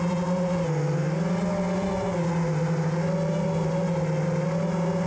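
Brushless motors and propellers of an FPV quadcopter spinning at a steady speed: a loud, continuous buzzing whine whose pitch wavers slightly.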